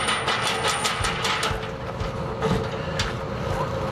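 Quick metallic clicking of bolts and hardware being handled against the steel shelter panels, about five clicks a second, stopping about one and a half seconds in, with one more click near three seconds. A steady low rumble runs underneath.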